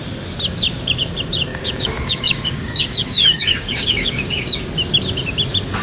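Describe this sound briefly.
Young chickens peeping: many short, high, downward-sliding peeps, scattered throughout and sometimes coming in quick runs.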